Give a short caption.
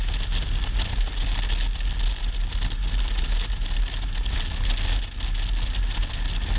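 Honda Africa Twin DCT's 1000cc parallel-twin engine running steadily at a cruise of about 65 km/h, mixed with a heavy rush of wind over the microphone.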